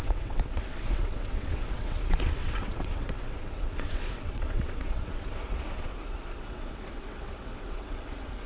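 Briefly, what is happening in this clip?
Wind rumbling on the microphone while riding a bicycle, a low uneven rumble that swells and dips.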